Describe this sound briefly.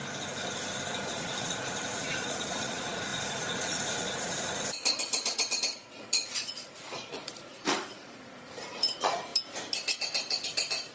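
Brass valves clinking against steel LPG gas cylinders as they are handled and fitted by hand, in scattered bursts of sharp metallic clinks.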